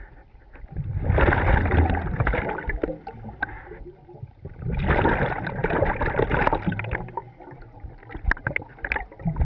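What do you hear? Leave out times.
Scuba diver breathing through a regulator underwater.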